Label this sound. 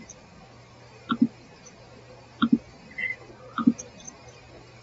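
computer mouse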